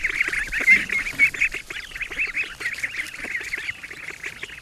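A brood of goslings and ducklings peeping, many quick high chirps overlapping one another, growing fainter in the second half.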